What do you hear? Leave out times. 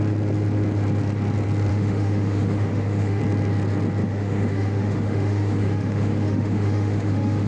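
Vespa PX 125's single-cylinder two-stroke engine running steadily as the scooter cruises along an open road.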